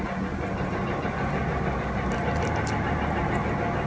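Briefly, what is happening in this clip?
A steady low machine hum, like an engine or appliance running.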